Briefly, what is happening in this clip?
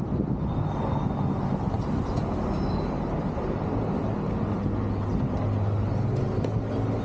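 Steady low rumble of a moving vehicle, even and unbroken.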